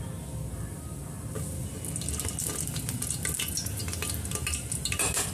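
Whole spices sizzling and crackling in hot oil in a steel pot, while a metal spoon stirs them and clinks against the pot. The crackling thickens about one and a half seconds in, with a few sharp clinks, the loudest, near the end.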